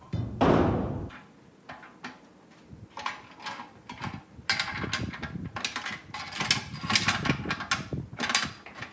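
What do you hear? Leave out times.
Ratchet wrench clicking and metal clanking as the nuts on the steel mould ring inside a retreaded tractor tyre are worked loose, in quick irregular runs of clicks.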